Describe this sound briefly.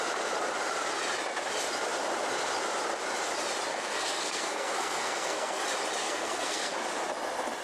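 Electric commuter train passing close at speed.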